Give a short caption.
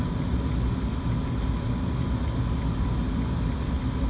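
Steady low hum with background hiss and a faint steady high tone, unchanging throughout; no distinct handling sounds stand out.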